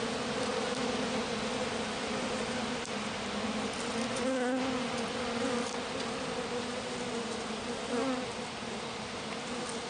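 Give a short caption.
Honeybees of a small swarm clustered in the grass buzzing.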